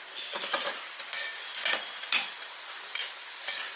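Kitchen clatter: a dozen or so sharp, irregular clicks and clinks of hard kitchenware and pieces being handled on a counter during lobster preparation.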